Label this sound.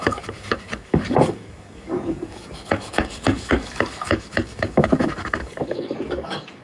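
pouring, knife cutting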